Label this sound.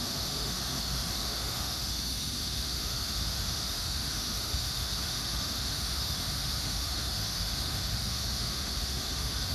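insects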